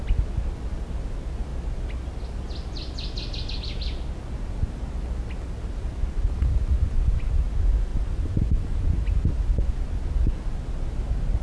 Soundscapes > Nature
Birdsong at Lake Clark National Park
Alaska, Bird, Thursh